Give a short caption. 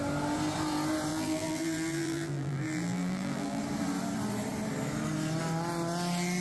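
Small-displacement vintage sports racing car engine at racing speed.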